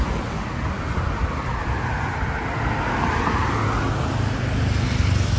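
City road traffic: cars running past with a steady low rumble, one vehicle's noise swelling and fading around the middle.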